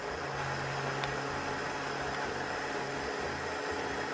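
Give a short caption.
Small countertop electric blender running steadily, grinding a watery spice paste of shallots, garlic and candlenuts that is not yet smooth.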